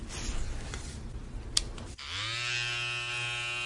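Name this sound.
hair trimmer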